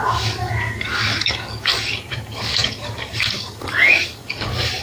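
A person eating chicken biryani: chewing with wet mouth smacks and clicks, four of them sharper than the rest, over a faint steady low hum.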